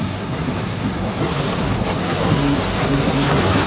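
Outboard motor of a coaching launch running steadily at low speed, a low even hum under the rush of wind and water.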